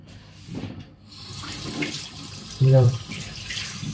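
Kitchen tap water running into a sink, a steady hiss that starts about a second in, probably rinsing fruit. A short vocal sound cuts in near three seconds.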